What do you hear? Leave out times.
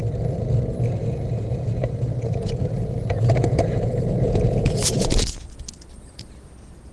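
Muffled rumble of a bicycle ride picked up by a camera mounted on the bike: tyres on the road and air noise on the microphone.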